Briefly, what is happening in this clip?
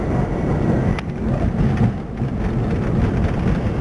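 New York City subway train running on the track: a steady, loud rumble with a constant rattle and clicking of wheels over the rails.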